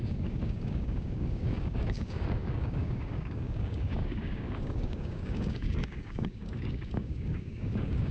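Loud wind buffeting the microphone, a rough rumble with a few brief knocks.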